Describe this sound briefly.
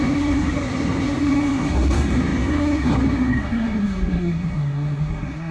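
Refuse truck engine running at raised speed with a steady hum.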